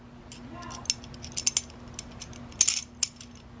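Light metallic clicks and clinks of flat steel grappling-hook plates, a linkage and a bolt and nut being handled and fitted together, with a brief denser rattle about three seconds in.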